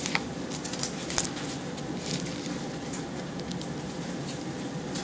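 Soft rustling with scattered light ticks and flicks, like thin Bible pages being leafed through to find a passage.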